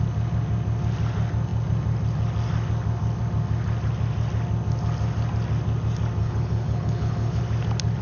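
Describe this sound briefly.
Steady low engine drone of a large cargo ship, with a fast even throb and faint steady hum tones above it.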